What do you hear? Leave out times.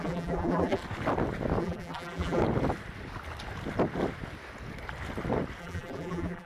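Wind buffeting the microphone in uneven gusts, over water splashing and rushing along the hull of a stand-up paddleboard as it is paddled.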